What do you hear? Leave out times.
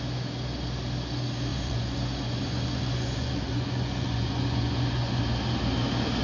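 DB Class 612 diesel multiple unit pulling slowly along the platform, its underfloor diesel engines droning and its wheels rolling on the rails.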